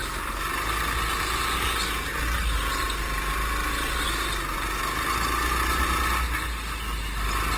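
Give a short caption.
Go-kart engine running hard through a lap, its revs rising and falling with the corners, heard from the kart itself with a deep rumble underneath.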